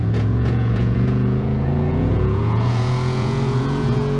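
Two pickup trucks, a Cummins diesel Dodge 3500 and a GMC 2500 gas V8, running hard under load while pulling against each other on a tow rope. Engine pitch climbs through the second half, with a rising hiss from about three seconds in.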